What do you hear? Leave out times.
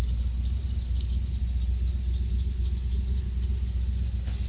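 A vehicle engine idling steadily, a constant low rumble with an even pulse.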